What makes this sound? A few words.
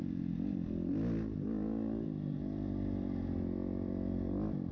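motorcycle engine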